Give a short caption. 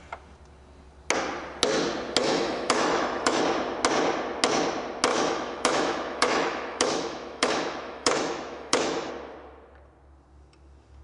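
Hammer striking a socket set on the outer race of a new sealed bearing, driving the bearing up into the spindle housing of a Hustler Z 72-inch mower deck.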